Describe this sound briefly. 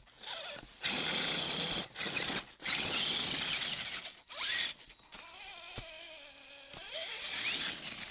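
High-pitched whine of a radio-controlled rock crawler's electric motor and gearbox as it drives over rock and dry leaves.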